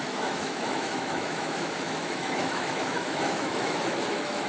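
A 64 cm three-colour reel-to-reel flexographic printing machine running steadily, its rollers feeding printed plastic film from reel to reel.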